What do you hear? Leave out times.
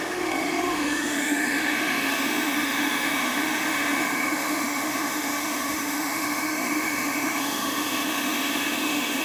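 SuperFlow flow bench running steadily, its motors drawing air through a cylinder head's intake port at about 27 inches of water test pressure, flowing about 212 CFM. A loud, even rush of air with steady tones held through it.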